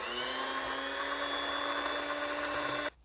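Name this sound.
hand mixer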